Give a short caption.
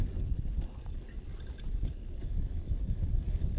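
Wind buffeting the microphone over a steady low rumble from a mountain bike rolling along a trail, with scattered clicks and rattles.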